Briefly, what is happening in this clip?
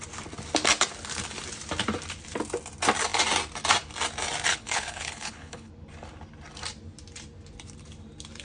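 Kitchen cooking sounds: a steady sizzle.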